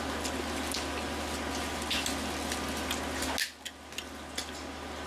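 Snow crab legs being handled and eaten, with scattered small shell clicks, then one sharp crack about three seconds in as a crab leg is snapped in two by hand.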